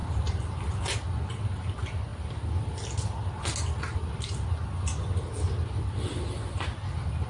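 A person eating quietly: scattered small clicks and wet mouth sounds over a steady low hum.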